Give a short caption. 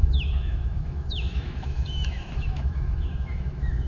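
North American ospreys calling.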